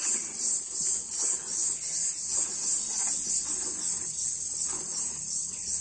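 Cow being milked by hand into a metal pail: jets of milk squirting into the bucket in a steady rhythm of about two squirts a second.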